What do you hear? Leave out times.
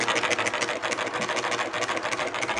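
Homemade drink-can Stirling engine running with a rapid, even clacking from its piston, which catches in the cylinder because the crank throw is too long for it.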